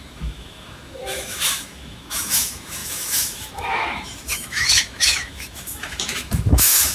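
Steel blades of a handmade Japanese hedge shear scraping against each other as the shear is worked at its riveted pivot: a series of short metallic scrapes, with a louder knock near the end.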